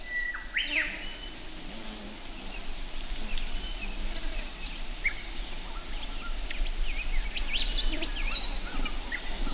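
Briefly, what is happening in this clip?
Wild birds calling: scattered short whistled notes and quick, sharply falling chirps at irregular intervals, over a constant low rumble.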